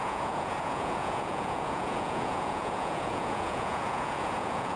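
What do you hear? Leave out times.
Steady rush of wind over the microphone of a BASE jumper's body-mounted camera in freefall flight.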